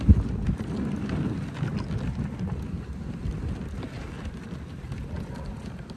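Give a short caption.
Dog sled running over a packed snow trail behind a husky team: steady scraping and rumbling of the runners.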